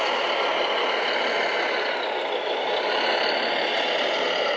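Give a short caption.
Radio-controlled scale wheel loader working gravel: a steady mechanical whine and engine-like hum whose pitch rises and falls several times as it drives and works its bucket.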